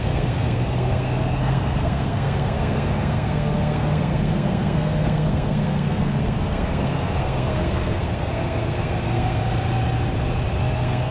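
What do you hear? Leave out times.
650 cc sportbike engine running on the road, its pitch drifting up and down with the throttle, under heavy wind noise on the onboard microphone.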